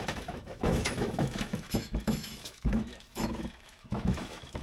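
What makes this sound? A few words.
truck fender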